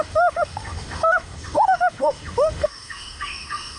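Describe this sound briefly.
A chorus of short, bird-like animal calls, each rising and falling in pitch, overlapping in quick runs.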